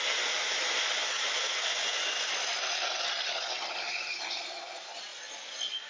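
Festool TS 75 EQ plunge-cut track saw cutting along its guide rail through a walnut tabletop: a steady dense rushing noise with a faint high whine, gradually getting quieter as the cut goes on.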